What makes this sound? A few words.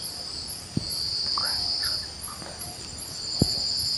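cricket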